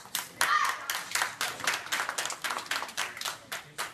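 A rapid, irregular series of sharp hand slaps and strikes during a kenpo self-defense technique, with a short shout about half a second in.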